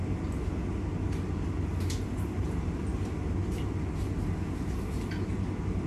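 Steady low hum of a fan running, with a few faint light clicks scattered through it.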